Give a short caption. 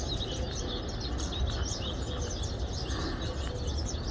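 Small birds chirping in a busy chorus of short, high calls, over a low steady background rumble.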